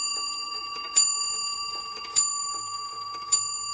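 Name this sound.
clock bell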